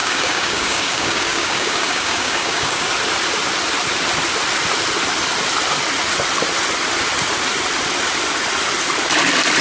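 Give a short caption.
Shallow rainforest creek trickling and running over rock slabs.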